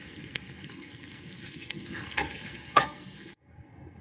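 Glutinous rice in coconut milk being stirred and scraped with a spatula in a large stainless-steel pan, with a steady sizzle. The spatula knocks against the pan twice, about two and a half and three seconds in, and the sound cuts out abruptly for a moment near the end.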